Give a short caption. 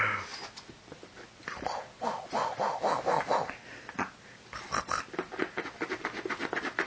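A dog at close range making a series of short vocal and breathing noises.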